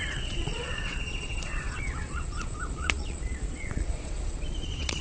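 Small birds calling: short rising-and-falling chirps and a quick run of repeated notes, with a buzzy trill at the start and again near the end. Underneath runs a steady thin high whine, broken by a few sharp clicks.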